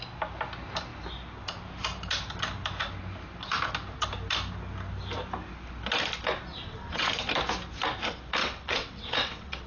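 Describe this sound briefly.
Socket-wrench ratchet clicking in short, irregular runs as a nut is run down and tightened on a motorcycle's front engine-mount bolt, with a 12 mm socket on the torque wrench.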